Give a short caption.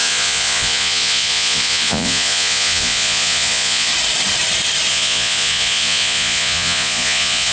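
Chopped onions and red peppers sizzling steadily in hot oil in a pot as they soften with salt.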